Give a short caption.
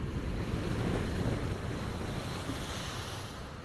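Sea surf breaking against the boulders of a rock breakwater.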